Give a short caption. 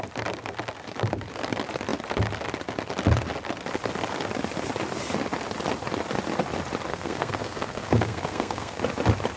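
Heavy rain falling, a dense hiss of many drops striking.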